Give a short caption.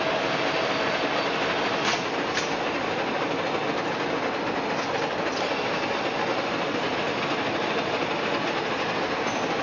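Manual vertical milling machine running.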